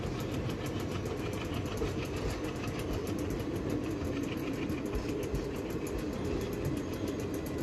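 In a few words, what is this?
diesel train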